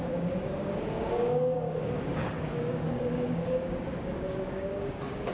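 A motor vehicle's engine running close by over steady street noise, loudest about a second in.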